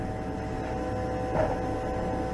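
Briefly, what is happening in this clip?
Spray-booth exhaust fan running with a steady hum. A few brief clicks stand out.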